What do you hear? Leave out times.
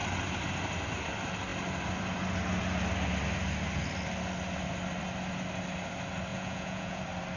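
Rice combine harvester's diesel engine running steadily as it cuts through the paddy, with a constant low hum.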